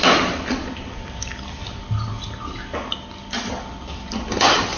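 A person chewing a mouthful of chicken fajita wrap: soft, wet mouth sounds, with a few short louder smacks, the loudest near the end.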